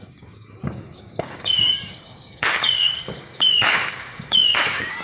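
Mad Ox Saturn missile battery firing: after a few faint pops, small whistling rockets launch about once a second from roughly two seconds in. Each shot is a sudden burst followed by a shrill whistle.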